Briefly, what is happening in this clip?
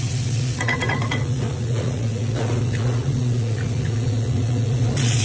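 Burger patty, bacon and a fried egg sizzling on a hot flat-top griddle and in a frying pan, over a steady low hum.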